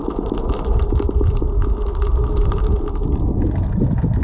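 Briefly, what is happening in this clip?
Water sloshing and gurgling, heard underwater from a submerged camera.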